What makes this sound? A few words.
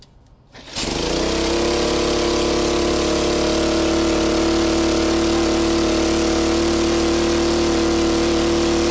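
lawn mower engine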